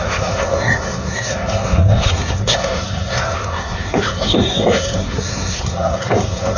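Staffordshire bull terrier puppies at play: short high squeaks and thin whines on and off, with a few sharp knocks and scuffles.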